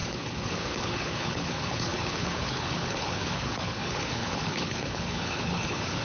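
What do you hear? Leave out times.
Lump charcoal fire crackling under scallop skewers.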